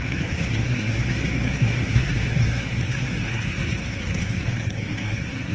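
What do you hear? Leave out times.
Yamaha Raptor 700's single-cylinder four-stroke engine running steadily while the quad travels along a snowy road, under a steady noise of wind and tyres.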